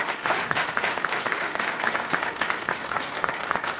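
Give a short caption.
Audience applauding.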